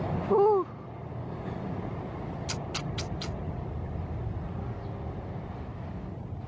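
A passenger train's wheels rumbling steadily over a steel truss railway bridge as the train moves away, slowly fading. A brief loud pitched sound comes about half a second in, and four quick sharp clicks come around three seconds in.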